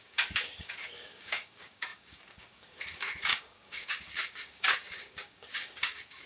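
Salt and pepper grinder being twisted by hand, grinding quietly in short, irregular clicky bursts.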